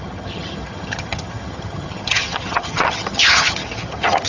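Paper rustling and flapping as a page of a hardcover picture book is turned, in quick noisy bursts starting about two seconds in.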